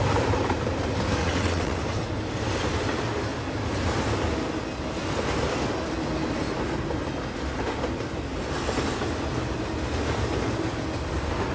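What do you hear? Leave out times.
Double-stack intermodal freight train rolling past: a steady rumble and rattle of the container cars.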